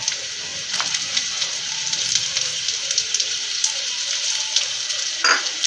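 Chopped onions, ginger and garlic sizzling steadily in hot oil in a frying pan, with small crackles. A brief louder sound comes about five and a half seconds in.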